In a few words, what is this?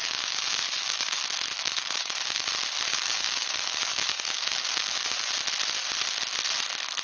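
firework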